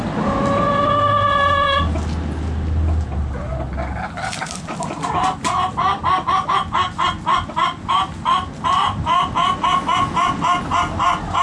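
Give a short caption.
Backyard chickens.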